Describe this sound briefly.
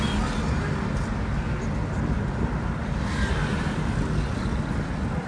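Steady low rumble of engine and road noise inside a moving car's cabin, driving in town traffic.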